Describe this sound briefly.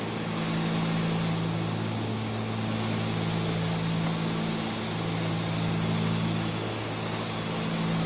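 Cessna 310's twin piston engines and propellers running steadily in the cabin on approach.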